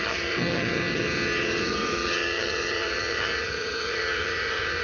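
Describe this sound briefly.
Corded electric pet clipper buzzing steadily as it shaves matted, felted fur off a cat's belly.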